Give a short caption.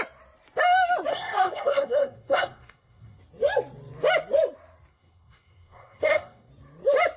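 A dog barking.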